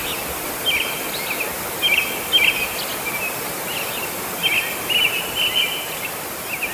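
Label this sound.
bird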